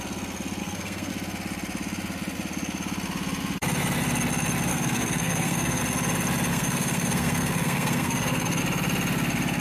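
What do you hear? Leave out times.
Honda GX petrol engine of a portable band sawmill running steadily under load while sawing a cherry log, cut together in three stretches that jump abruptly in loudness.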